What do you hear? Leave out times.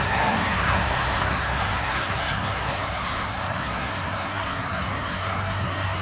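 Zillertal Railway diesel railcar running along the narrow-gauge line: a steady low engine hum under wheel-and-rail noise.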